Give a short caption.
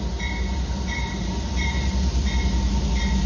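Amtrak passenger train hauled by an electric locomotive rolling past on the adjacent track.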